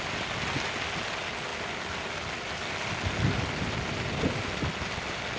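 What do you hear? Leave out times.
Steady rain hissing.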